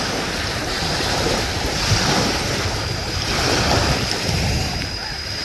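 Sea waves washing in and breaking along the shore, a steady rush that swells and ebbs every second or two.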